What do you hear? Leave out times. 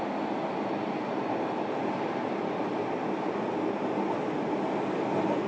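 Running noise heard inside a JR Kyushu 305 series electric train's motor car MoHa 305-106.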